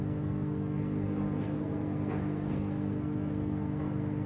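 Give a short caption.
Hot air rework gun's blower running with a steady hum while its nozzle heats the edge of a phone's screen to loosen the display adhesive.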